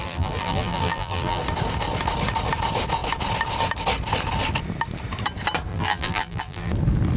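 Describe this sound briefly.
Fresh wasabi root being rubbed on a metal grater in a stainless bowl, a scratchy rasping.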